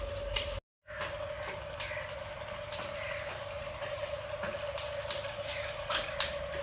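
Wood fire crackling in a clay chulha under an iron tava, irregular pops and snaps, with a steady hum underneath. One sharper click about six seconds in stands out.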